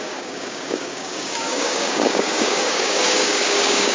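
Jet ski running close by: a rushing of churned spray and wake water that builds and grows louder over the second half, over a faint engine drone. Wind noise on the microphone, and a couple of short knocks a little past two seconds in.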